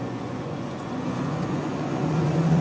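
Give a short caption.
Coach running through town streets, heard from inside the cabin.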